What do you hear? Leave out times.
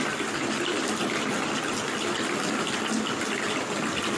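Steady rain falling: a dense even hiss of many drops.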